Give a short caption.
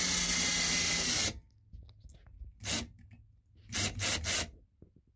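Power drill driving a screw through a metal closet track into the wall.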